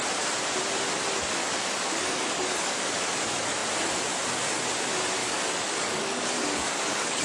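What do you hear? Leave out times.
Whitewater river rapids rushing loudly below a suspension bridge: a steady, even noise of fast-flowing water that does not let up.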